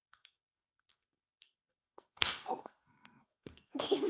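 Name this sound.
handling noise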